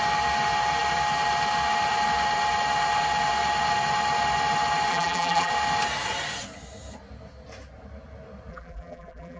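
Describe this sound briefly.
Metal lathe screw-cutting an M40x1.5 thread.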